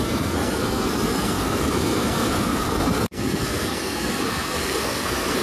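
Whitewater cascade of a rocky waterfall rushing in a steady, loud wash of noise, broken for an instant a little over three seconds in.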